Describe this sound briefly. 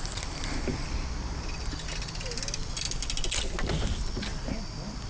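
Knocks and handling noise from a kayak and fishing gear over a low rumble of wind on an action-camera microphone.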